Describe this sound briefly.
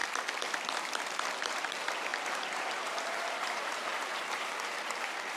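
A crowd applauding.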